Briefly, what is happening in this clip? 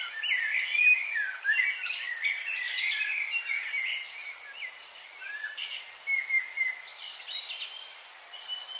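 Birds chirping and calling, many short rising and falling notes overlapping one another, over a steady high hiss.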